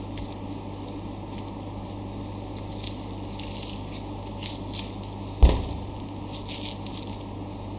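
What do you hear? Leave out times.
A knife cutting and trimming a block of raw beef sirloin on a plastic cutting board: short strokes through fat and meat, with several sharp knocks on the board.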